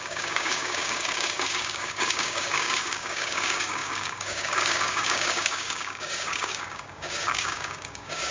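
Magnesium chloride flakes pouring from a plastic tub into a plastic bowl: a continuous dry rattle of crystals sliding and striking plastic. The flow thins briefly about seven seconds in, then picks up again.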